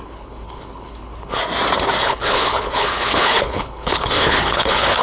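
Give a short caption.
Bedding rustling and scraping close to the microphone in irregular bursts.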